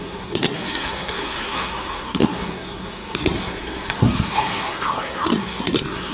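Aerial fireworks shells bursting: sharp bangs, mostly in quick pairs, every second or two over a steady hiss, with a deeper thump about three and a half seconds in.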